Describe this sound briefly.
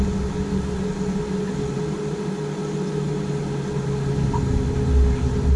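Boat motor running steadily at slow trolling speed, a constant hum with a rumble that rises and falls.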